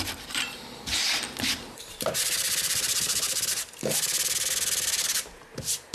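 Hand sanding with a sanding block on a maple board, flushing glued-in walnut patches at bow-tie inlays: two long, even stretches of back-and-forth rubbing from about two and a half seconds in. A few quick, faint strokes of a flush-cut hand saw trimming the patches come first, and a few light clicks follow the sanding.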